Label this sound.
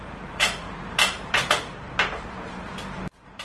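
air conditioner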